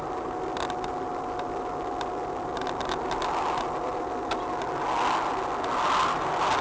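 Car driving on the road, a steady rush of engine and tyre noise with scattered clicks and a thin steady whine through most of it.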